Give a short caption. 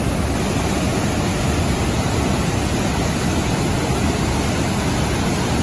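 Large waterfall: a heavy river torrent plunging into a rocky gorge, making a loud, steady rushing roar.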